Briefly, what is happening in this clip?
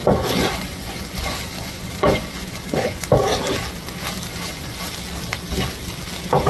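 Ground turkey sausage with flour and diced vegetables sizzling in a skillet as it simmers. A utensil stirs it, scraping and knocking against the pan now and then.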